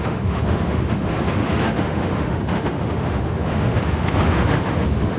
Sound effects > Natural elements and explosions
A dripping pan is set in a appropriated place under a stong wind during low tide. Sounds like open window in car, without motor!